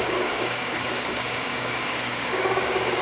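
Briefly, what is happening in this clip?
Stepper motors of a miniature half-scale Printrbot Simple 3D printer whirring as the print head moves, printing a gear.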